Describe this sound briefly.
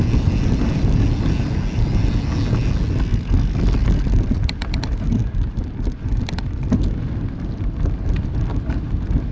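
Mountain bike being ridden.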